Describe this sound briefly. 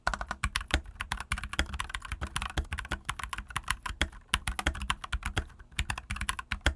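Continuous typing on a stock NextTime X68 mechanical keyboard with JWK T1 tactile switches and dye-sub PBT Cherry-profile keycaps: a dense run of key clacks, with a few brief pauses.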